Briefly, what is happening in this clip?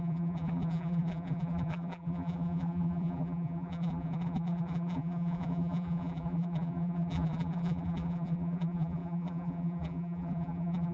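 Steady rumble of wind and road noise on a bicycle-mounted camera riding through slow traffic, with the sound of cars around it and scattered small rattles.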